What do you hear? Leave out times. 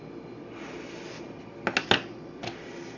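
Small plastic clicks and taps as 3D-printed plastic standees holding cardboard tokens are handled and set down on a tabletop.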